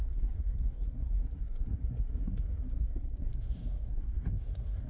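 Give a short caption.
Truck engine and tyres rumbling at low speed, heard from inside the cab as it rolls across a wet gravel lot.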